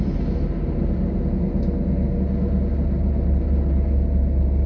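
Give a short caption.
Passenger train heard from inside the carriage, running along the track with a steady low rumble.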